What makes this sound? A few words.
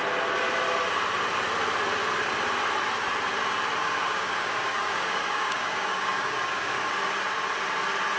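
scooter engine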